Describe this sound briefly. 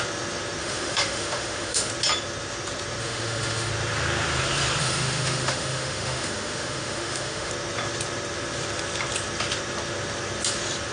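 Hands handling the cleaning web rolls of a Ricoh 9001 copier fuser unit.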